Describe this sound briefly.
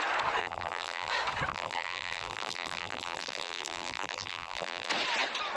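Film battle soundtrack: sustained rapid gunfire in a forest firefight, shots cracking close together almost without pause.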